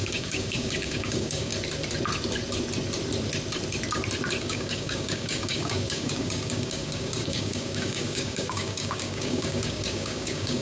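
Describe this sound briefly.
Eggs being beaten with a fork in a bowl: rapid, steady clicking and tapping of the fork against the bowl.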